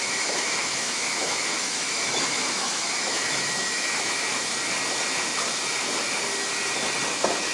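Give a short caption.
Komori Sprint single-colour sheetfed offset press running at printing speed: a steady hissing whir with a faint high whine over it and a few brief clicks.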